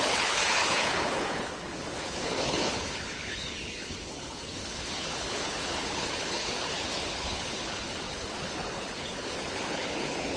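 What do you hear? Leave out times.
Underwater sound picked up by a diving camera.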